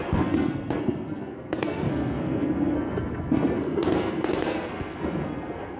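Distant gunfire: a dozen or so sharp shots at irregular spacing, some in quick runs, each cracking and echoing off the surrounding buildings.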